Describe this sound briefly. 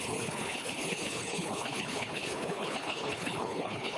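Passenger coaches of an Indian Railways express train rushing past at speed close by: a loud, steady rush of wheels and wind with the clickety-clack of wheels over rail joints.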